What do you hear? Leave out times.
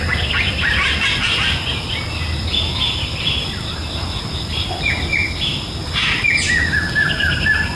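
Birds chirping and twittering in short, repeated calls, over a steady high-pitched whine and a low hum.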